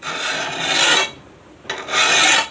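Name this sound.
hand file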